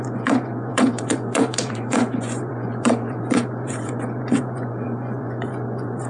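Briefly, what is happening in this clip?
Purple slime being squeezed, folded and pressed by hand on a table, giving a run of sticky clicks and air-bubble pops.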